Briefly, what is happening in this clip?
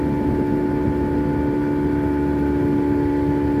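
A fishing boat's engine running at a steady speed: a constant, even drone that does not rise or fall.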